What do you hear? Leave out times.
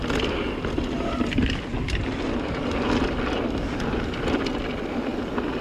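Ibis Ripley AF mountain bike descending a dirt flow trail: a steady rolling rumble of the tyres on packed dirt with constant rattling and knocking from the bike over the bumps.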